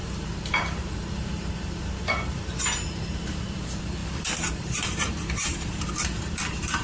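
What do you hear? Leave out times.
Metal spatula scraping and tapping against a nonstick frying pan while it is worked under a pancake to loosen it.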